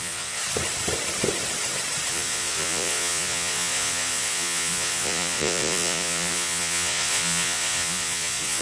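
A homemade saxon firework, a spinning wheel driven by two spark-throwing drivers, burning with a steady hiss that fades slightly near the end as the drivers burn down. A few short thumps sound through it.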